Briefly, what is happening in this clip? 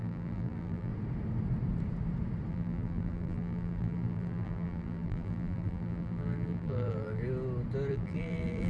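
Steady in-cabin road noise of a car driving at an even speed: a low, unbroken rumble of engine and tyres.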